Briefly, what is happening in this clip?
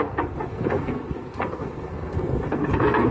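Kato HD512E hydraulic excavator working.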